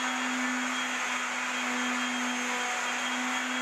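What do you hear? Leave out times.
Corded handheld electric sander running steadily as it sands wooden floorboards: an even motor hum at one constant pitch over a steady hiss of the pad on the wood.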